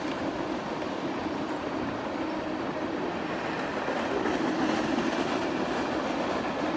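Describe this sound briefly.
Freight train cars rolling along the track.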